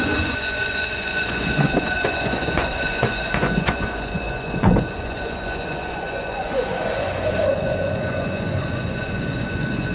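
Boat engine running below deck, a steady drone with a high whine over it. Several knocks come between about one and a half and four and a half seconds in, ending in one louder thud, likely boots on the wooden steps and deck.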